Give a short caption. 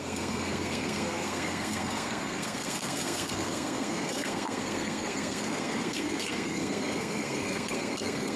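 A wooden pestle pounding green papaya salad (som tam) in a large clay mortar: a quick run of sharp, ringing knocks, with a spoon clinking against the mortar as the salad is turned. A louder low rumble comes before the pounding starts.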